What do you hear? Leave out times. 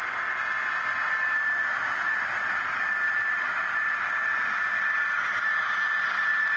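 HO-scale model train running past, two diesel locomotives hauling coal hoppers: a steady engine-like drone with a thin high whine.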